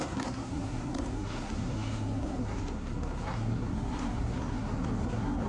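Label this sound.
outboard motor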